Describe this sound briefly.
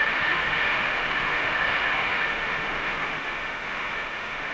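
A steady rushing hiss, like machinery or moving air.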